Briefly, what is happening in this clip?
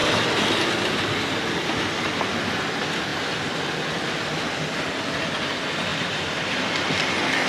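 Several battery-powered Plarail toy trains running on plastic track: a steady mechanical running noise of small motors and wheels on the track.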